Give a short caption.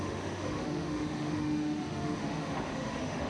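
JNR 115-series electric multiple unit running slowly past along the platform, its wheels giving off thin high-pitched squeals over the steady rumble.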